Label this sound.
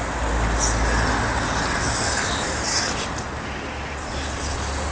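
hose spray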